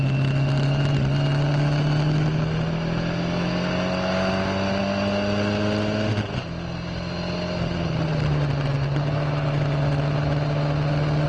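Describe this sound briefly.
Formula Ford 1600 racing car's Ford Kent four-cylinder engine pulling hard at full throttle, heard close from the car, with wind rushing past.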